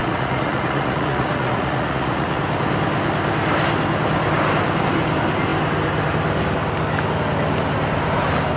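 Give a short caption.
Scania R500 truck's V8 diesel engine pulling on the road, its pitch rising and falling several times, with wind and tyre noise heard through the open cab window.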